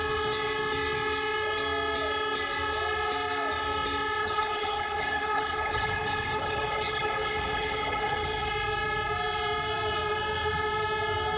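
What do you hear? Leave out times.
Train-style air horn sounded by a ceiling pull cord, held as one long, loud chord of several notes that does not let up.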